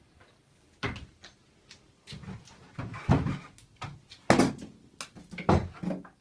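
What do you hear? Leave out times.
Irregular wooden knocks and clunks as pallet-wood boards are handled and fitted into a bench frame, with several louder bangs among them.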